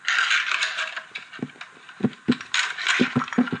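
A drum roll tapped out by hand on a surface: short knocks that speed up toward the end. Earlier, the recording device rubs against clothing twice.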